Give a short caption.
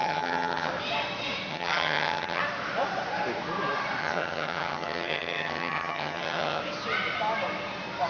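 Indistinct voices of several people talking and calling out in a large indoor sports arena.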